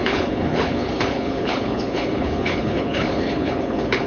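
A hard pretzel being chewed close to the microphone: crunches repeating about twice a second over a steady low hum.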